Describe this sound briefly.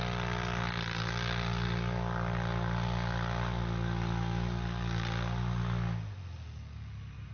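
Can-Am ATV engine run hard at high revs while its tyres churn through mud.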